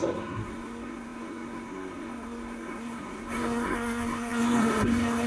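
Steady electrical mains hum on the call audio, a stack of even buzzing tones, which the host takes for feedback. It grows louder, with a hiss on top, a little under three and a half seconds in.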